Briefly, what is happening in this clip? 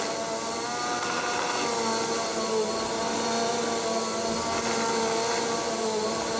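Upright bagless vacuum cleaner running on carpet, its motor whine wavering slightly in pitch as it is pushed back and forth.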